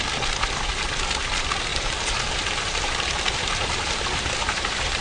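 Spring water running and splashing steadily from the holy spring's outlet.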